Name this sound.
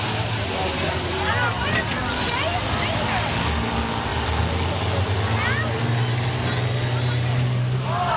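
bus engine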